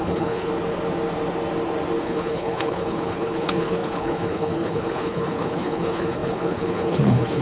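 Steady mechanical hum of workshop machinery with a constant droning tone. Two light clicks a little under a second apart near the middle, from small metal injector parts handled with tweezers, and a brief low sliding sound near the end.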